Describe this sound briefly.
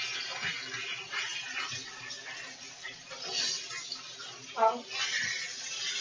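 Chicken frying in oil in a skillet: a steady sizzle with scattered crackles and pops.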